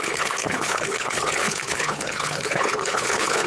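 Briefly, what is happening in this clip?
Water from a hand pump's spout gushing and splashing into a metal tub.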